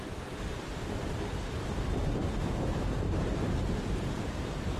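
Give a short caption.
Medium-intensity rain falling steadily.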